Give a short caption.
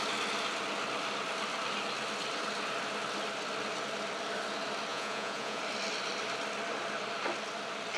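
Freight diesel locomotives of a BNSF local running steadily as they move slowly along the track.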